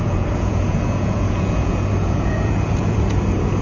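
Steady low hum and faint hiss of a store's background noise, with no distinct event.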